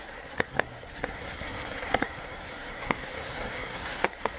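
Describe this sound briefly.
Fireworks crackling: a dense, steady crackle like rain.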